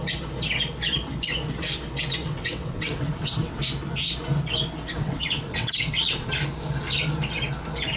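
Small pet parrot chirping: a rapid run of short, high chirps, several a second, with one louder call about two-thirds of the way through, over a steady low hum.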